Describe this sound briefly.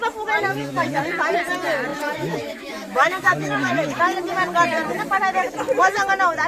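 Several people talking at once, their voices overlapping in continuous chatter.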